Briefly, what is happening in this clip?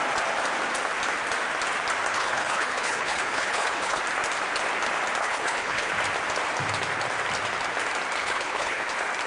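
Audience applauding steadily, a dense crowd of hand claps that goes on without a break.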